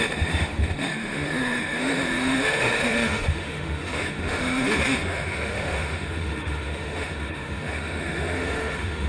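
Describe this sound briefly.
Yamaha YZ250 single-cylinder two-stroke dirt bike engine ridden hard, its revs rising and falling over and over as the throttle is worked, with scattered sharp knocks.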